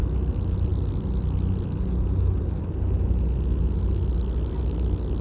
railway line, Staten Island
footsteps in reeds and ice, then crackling power lines